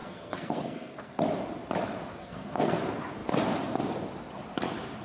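A padel rally: the ball is struck by solid padel rackets and bounces off the court and glass walls, giving about six sharp hits a second or less apart, each with a short echo from the large hall.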